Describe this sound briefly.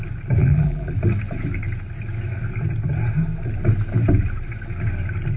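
Single scull being rowed.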